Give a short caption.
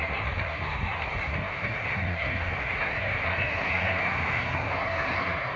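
Cat D6N crawler dozer's C6.6 ACERT diesel engine running steadily under load as it pushes soil, with a low rumble and a few small clicks from the running gear.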